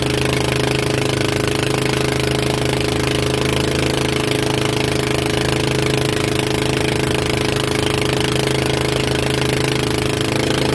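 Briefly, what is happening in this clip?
Towing motorboat's engine running steadily at speed, a constant low hum, over the hiss of rushing water and spray.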